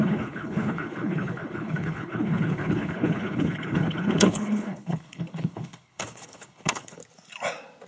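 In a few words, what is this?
diesel engine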